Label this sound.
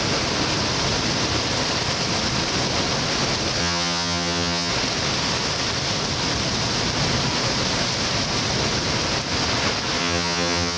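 rain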